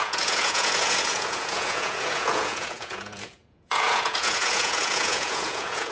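Steel pachinko balls poured by the handful, clattering into the machine's upper ball hopper as it is filled. The pouring comes in two long runs, with a short break a little past three seconds in.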